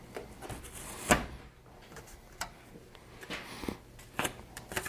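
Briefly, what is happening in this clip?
Aluminium foil tape crackling and crinkling as it is handled and smoothed onto a plastic bumper, in many sharp clicks and short rustles.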